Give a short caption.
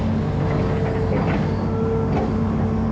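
Amphibious excavator's diesel engine running steadily, with a higher tone that comes and goes and scattered knocks and clanks as it works.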